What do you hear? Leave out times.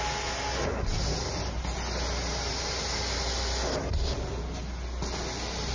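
Hand-held carpet extraction tool spraying hot water into carpet and sucking it back up: a steady rushing hiss. The hiss drops out briefly several times, with a few soft knocks as the tool is moved.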